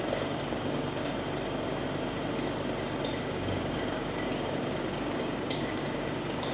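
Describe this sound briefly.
MELAG Vacuklav 31-B+ autoclave running steadily in its vacuum-drying phase, its vacuum pump humming and pulling the chamber to about -0.86 bar.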